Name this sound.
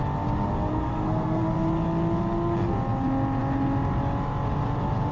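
car engine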